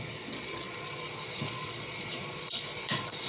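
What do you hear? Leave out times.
Hot oil in a kadai sizzling and crackling as potato slices stuffed with chicken go in one at a time.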